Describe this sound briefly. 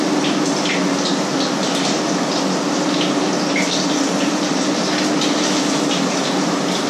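A pot of water boiling on the stove under a steamer basket: a steady hiss with many small irregular pops and crackles, over a low steady hum.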